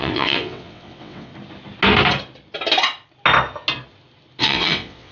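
Kitchen dishes and cutlery clattering in about five separate bursts of knocks and rattles, the loudest starting sharply about two seconds in.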